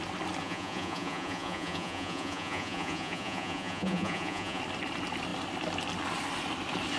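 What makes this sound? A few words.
cooking pot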